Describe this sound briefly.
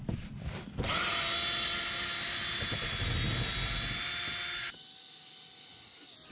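Makita cordless drill spinning a wire brush against a rusty suspension lower control arm, scouring off surface rust.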